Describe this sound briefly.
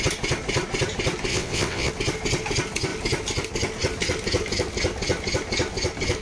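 Small 5 hp sugarcane crusher (kolhu) running steadily.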